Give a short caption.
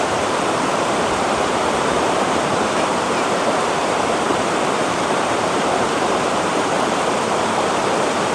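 Shallow rocky river running over boulders in small rapids: a steady, even rush of water.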